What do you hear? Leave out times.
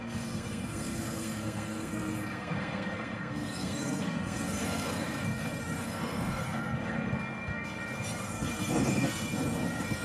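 Railway level-crossing bell ringing steadily as a TasRail freight train, led by two TR-class diesel locomotives, approaches and crosses.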